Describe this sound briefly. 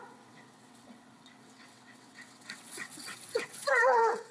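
Dog play-barking while chasing.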